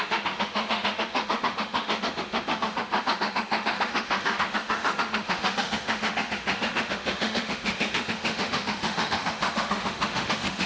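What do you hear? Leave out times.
Steam locomotive approaching, its chuffing exhaust beats growing steadily louder.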